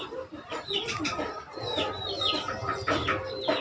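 Chickens clucking, with repeated high, falling chirps.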